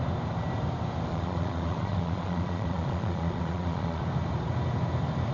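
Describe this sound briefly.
Steady low mechanical hum of idling machinery, with a faint steady high whine over it.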